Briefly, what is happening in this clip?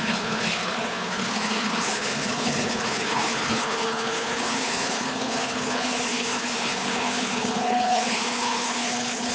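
Several racing kart engines running at high revs at once, a continuous engine sound whose pitches slowly rise and fall and overlap as the karts go round the circuit.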